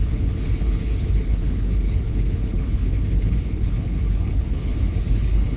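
Jet airliner cabin noise heard from a window seat during the descent: a steady deep rumble of engines and airflow, with a faint steady high whine.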